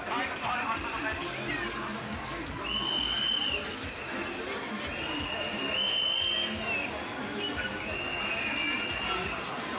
Liebigstraße, Frankfurt am Main, Deutschland - 12th February 2022
This is a recording I was hesitating to upload. It documents sounds of a demonstration of people, who think that their freedom is in danger cause of the pandemic measures that were taken by local governments as well as the federal government in Germany. So this documentation does not seek to propagate the topics the demonstraters would like to spread, but rather to give them to listen to as a puzzeling event. The recording starts at the park and walks within the domonstration for a while at different heights. At a certain point I stand aside and the demonstrators pass by. I join them again until the demonstration is stopped due to certain terms (wearing masks beyond others) they did not fulfill. Several police anouncements are heard. I then switched sides and stand with some people who demonstrated against this demonstration, shouting slogans like: "Maske auf, Nazis raus".